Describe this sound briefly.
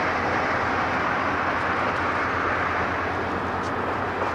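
Diesel railcar engine idling.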